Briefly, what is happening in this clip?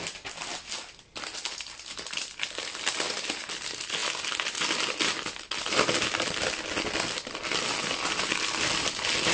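Clear plastic packaging crinkling as packs of diamond-painting drills are unwrapped and handled, with a few brief pauses.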